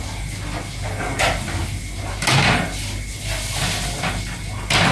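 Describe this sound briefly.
A cat eating rice mixed with wet cat food from a plastic bowl: soft chewing with a scattering of sharp clacks.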